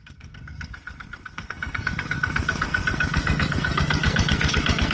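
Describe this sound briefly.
Two-wheel walking tractor's engine running with a fast, even chugging.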